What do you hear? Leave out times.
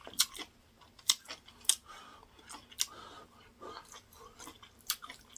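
A man chewing a mouthful of yam fufu and egusi soup, close to the microphone.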